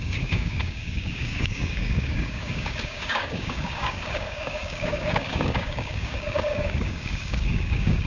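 Mountain bike rolling down a rough dirt singletrack, with wind rumbling on the camera microphone and scattered knocks and rattles from the bike over bumps.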